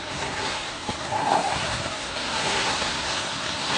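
Rain pattering steadily on the greenhouse cover, with wet soil being tipped from a plastic bin into a plastic barrel. The hiss grows louder over the second half, and there is a brief bump about one and a half seconds in.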